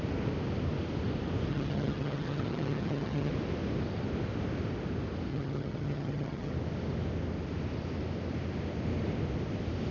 Wind at Ocean shore.
This is the sound of wind at the ocean shore. Recorded in stereo with a Sony PCM-D100.
ocean, Sony-PCM-D100, wind, seaside, beach, wave, coast, water, field-recording, coastal, shore, sea, surf, windy